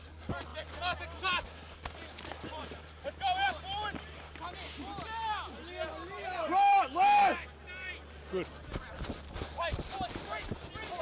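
Rugby players shouting and calling to each other during open play, in many short calls, the loudest two about six and a half to seven seconds in. A steady low hum runs underneath.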